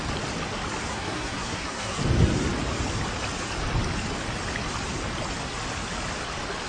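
Handling noise from a shrink-wrapped cardboard box being turned over in the hands: plastic film rustling and scuffing, with a dull low bump about two seconds in and a smaller one about three and a half seconds in.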